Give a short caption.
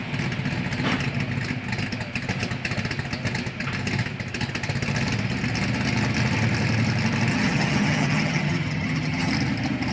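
Classic Ford Mustang V8 engines, a 1970 Boss 302 and a 1969 Mach 1 390 big block, idling.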